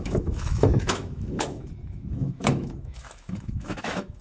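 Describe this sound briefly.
Irregular knocks and thuds, about a dozen scattered through it, over wind buffeting the microphone.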